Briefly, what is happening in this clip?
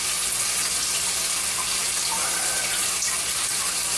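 Aquarium equipment running: a steady rush of moving water with a low, even hum underneath.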